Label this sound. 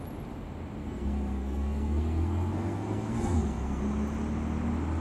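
jet engine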